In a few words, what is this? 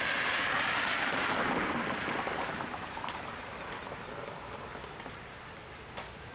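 horse hooves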